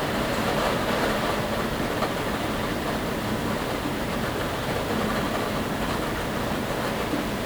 Ares, A Coruña, Spain - Rain at Night (Ares, Northwest of Spain)
I woke up around four in the morning with the sound of the rain. I put my sound recorder on the night stand and I recorded the rain until it stopped.
13 August 2015